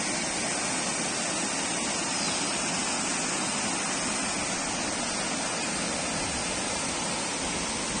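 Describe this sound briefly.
Mountain river rushing over boulders in small rapids: a steady, even rush of water.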